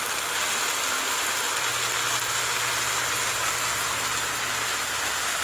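Sweet potato leaves frying in hot oil in a wok, a steady sizzle, with a low hum underneath that drops out briefly and comes back.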